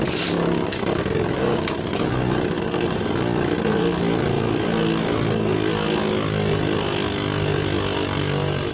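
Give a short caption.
A Revive Phoenix 10 Friction Beyblade spinning on the plastic floor of a Beyblade stadium, with a steady whirring and scraping as it travels around the bowl.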